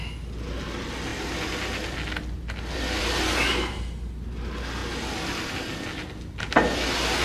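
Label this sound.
breathing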